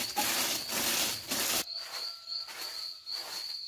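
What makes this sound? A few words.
broom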